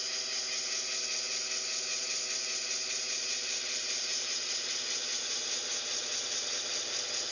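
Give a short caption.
A Taig lathe running while a spring parting-off tool cuts into a mild steel bar about an inch and five-eighths across, with a steady fast rattling chatter.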